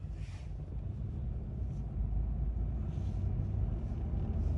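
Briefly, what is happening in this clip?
Car engine and road noise heard from inside the cabin while driving.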